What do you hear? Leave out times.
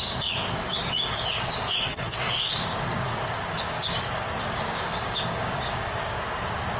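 Small birds chirping and twittering in scattered bursts over a steady faint outdoor background noise.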